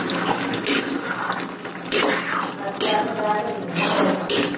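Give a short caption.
A steel ladle stirring and scraping a thick peanut curry in a steel kadhai, with several sharp clinks of metal on metal.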